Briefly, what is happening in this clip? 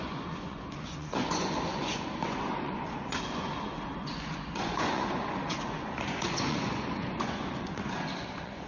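Tennis ball struck by a racket and bouncing on an indoor hard court.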